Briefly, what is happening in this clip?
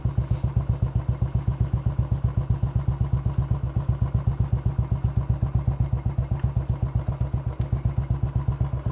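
Royal Enfield Classic 350's single-cylinder four-stroke engine running at idle, a steady, even thump of exhaust beats.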